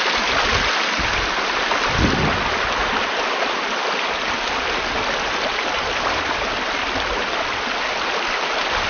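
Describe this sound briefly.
Small rocky woodland stream running over stones in shallow riffles, a steady rush of water.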